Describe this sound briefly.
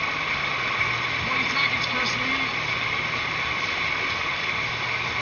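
Steady, faint rush of whitewater from a river play wave, without any distinct splash or knock.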